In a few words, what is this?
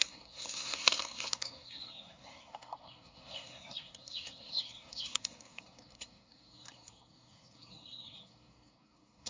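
dove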